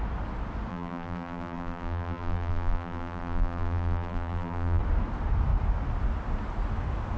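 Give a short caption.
Jet engine noise of a Boeing 747 Combi on final approach.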